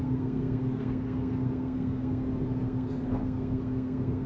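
Steady mechanical hum of a running motor or appliance, with one constant low tone over a softer rumble, and a faint tick about three seconds in.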